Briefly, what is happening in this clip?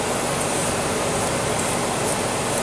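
Airbrush spraying food colouring in short strokes, a high hiss that swells and fades again and again, over the steady running of its small air compressor.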